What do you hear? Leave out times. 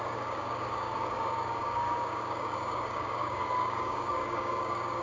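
Model O-gauge ES44AC diesel locomotive standing still with its onboard sound system playing a diesel engine idle.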